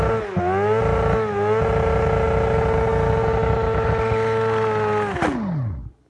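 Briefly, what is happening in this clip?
Honda CBR600F4i inline-four sport bike engine held at high revs during a fourth-gear burnout, its rear tyre spinning.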